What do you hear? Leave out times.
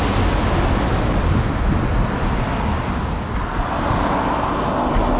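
Road traffic with heavy diesel logging trucks passing: tyre and engine noise.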